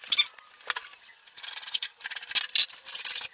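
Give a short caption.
Round incandescent bulbs being unscrewed by hand from the sockets of a chrome vanity light bar: a string of short rubbing, scraping squeaks.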